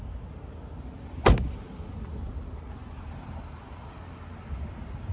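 A car door being shut: one sharp thump about a second in. Around it are a few small clicks and a steady low rumble of handling and outdoor noise as the person climbs out and walks away from the car.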